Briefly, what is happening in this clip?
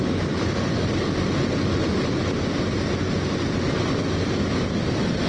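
Motorcycle cruising at a steady speed: the engine runs evenly under a constant rush of wind and road noise, with no change in pace.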